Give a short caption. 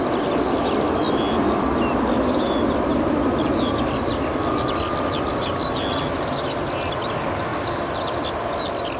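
Distant jet rumble of a Boeing 757-300 climbing away after take-off, slowly fading. Birds chirp and twitter throughout over a steady high-pitched hiss.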